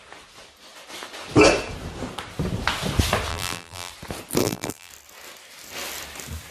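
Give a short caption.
A dog barking in play.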